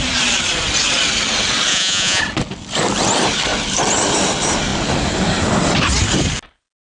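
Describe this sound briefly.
Electric 1/8-scale Arrma Kraton EXB RC truck being driven hard: a motor whine that rises and falls with the throttle over tyre and dirt noise, with several sharp knocks from landings and hits.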